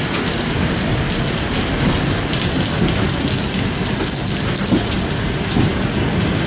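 Steady rain with a dense, close patter of drops, over a departing passenger train rolling slowly past.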